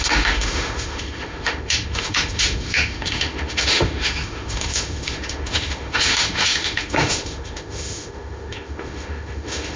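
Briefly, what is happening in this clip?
Aluminium-alloy frame of a folding camp table being folded by hand.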